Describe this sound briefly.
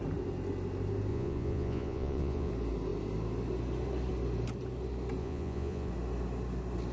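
Bobcat T650 compact track loader's diesel engine running steadily while it moves logs with its grapple.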